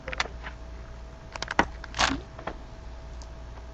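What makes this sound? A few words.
handling noise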